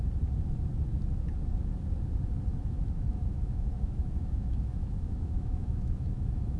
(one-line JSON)
{"title": "Pačkėnai, Lithuania, in electrical pole", "date": "2020-02-18 14:05:00", "description": "two concrete electrical poles lying on a meadow. they are pipe-like, so I have inserted microphones in one pole. to listen a hum of distant traffic...", "latitude": "55.44", "longitude": "25.58", "altitude": "125", "timezone": "Europe/Vilnius"}